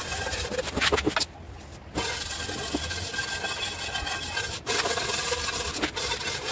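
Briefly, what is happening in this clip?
Scraper and stiff hand brush scrubbing loosened paint off a steel skid plate: a continuous rasping scrape.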